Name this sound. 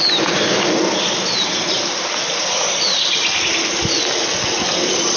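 bird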